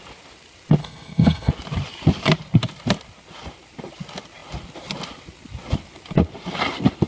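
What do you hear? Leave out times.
Handling of a foam box while packing tape is cut with scissors and pressed on to seal its lid: scattered irregular clicks, taps and short rustles.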